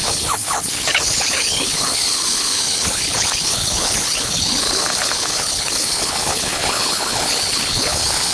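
Dumore model 8226 sensitive drill press's high-speed brushed motor running rough: a scratchy squeal with a wavering, unsteady whine instead of a smooth tone. The owner thinks the fault could be bearing related rather than only the worn brushes.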